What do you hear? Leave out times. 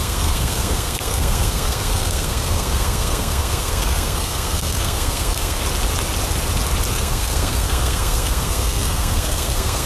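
Steady rain falling.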